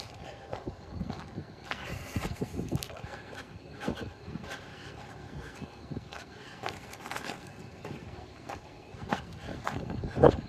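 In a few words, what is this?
footsteps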